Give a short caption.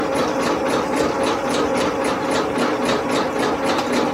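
Janome electric sewing machine running steadily during free-motion stitching.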